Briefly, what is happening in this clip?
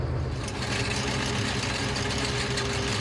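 A trawler's engine and its deck trawl winch running as the steel warps are wound in to haul the trawl, with a steady low hum throughout.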